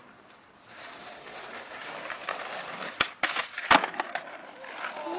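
Skateboard wheels rolling over pavement, with several clacks of the board and one loud smack about three and a half seconds in. Near the end a person lets out a long held shout.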